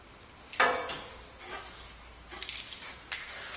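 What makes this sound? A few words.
spray can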